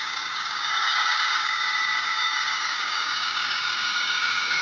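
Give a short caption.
A model diesel locomotive running on a model railway layout.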